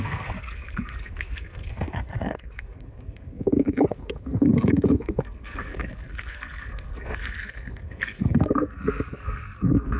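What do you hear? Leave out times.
Water gurgling and sloshing, muffled as heard through an underwater camera's housing, with irregular low surges of water rushing past.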